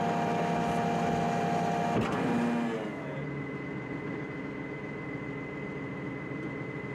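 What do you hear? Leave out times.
Heil Retriever side-loader garbage truck running fast with a steady whine.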